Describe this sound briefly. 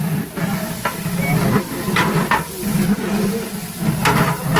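A long-handled metal spatula stirring khichuri in a large aluminium cooking pot, scraping through the rice with sizzling underneath.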